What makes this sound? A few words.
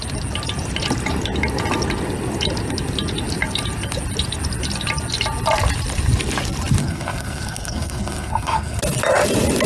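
frying pan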